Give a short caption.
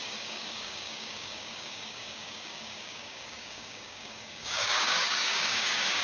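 Marinated chicken halves sizzling in a hot pan greased with olive oil.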